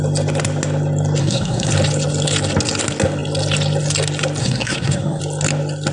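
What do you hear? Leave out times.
Freezer running with a steady low hum.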